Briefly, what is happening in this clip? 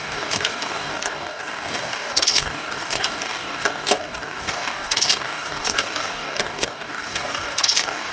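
Homemade wooden-stick drawing machine driven by a small electric motor: a steady faint motor hum under light clicking and rattling of the stick linkage.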